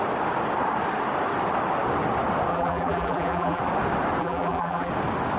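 Raging mountain river running high after heavy early-season snowfall: a steady, even rush of whitewater over rocks.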